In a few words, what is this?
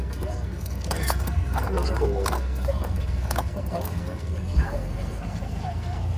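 voices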